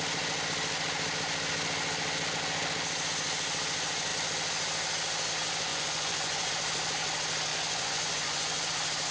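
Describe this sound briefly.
Band sawmill running steadily as its blade saws lengthwise through a teak log, a steady machine hum under the hiss of the cut.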